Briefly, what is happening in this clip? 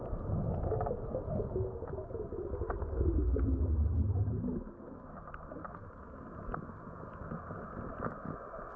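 Underwater surge of shallow water under breaking waves.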